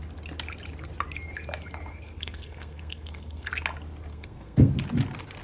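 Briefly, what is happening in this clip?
Thick barbecue sauce pouring and dripping from an upturned bottle into a plastic zip-top bag of raw chicken.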